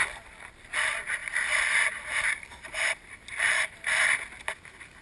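Repeated bursts of rushing noise, about one a second, from a handheld action camera's microphone being rubbed and buffeted by air.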